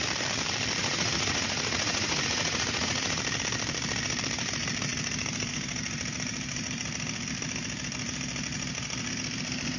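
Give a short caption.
Ducati 1198SP's 1198 cc L-twin running steadily at idle through a Termignoni carbon slip-on exhaust.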